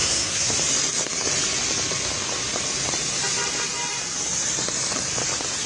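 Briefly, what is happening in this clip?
Heavy rain falling steadily.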